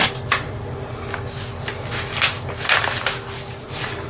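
About half a dozen light, sharp clicks and taps of small hard objects on a tabletop: metal tweezers being set down and the plastic release film of a diamond painting canvas being handled. The loudest comes at the very start, with two more strong ones in the second half.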